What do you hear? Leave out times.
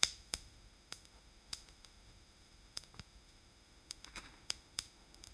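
Wood campfire crackling, with scattered sharp pops at irregular intervals.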